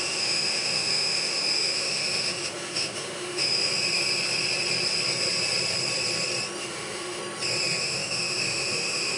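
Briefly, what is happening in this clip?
Record Power bandsaw with a brand-new 6 mm blade running and resawing a thick softwood beam, going through easily.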